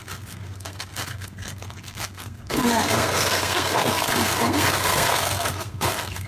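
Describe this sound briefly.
Thin plastic packaging crinkling as squishy toys are handled and pulled out of their bags.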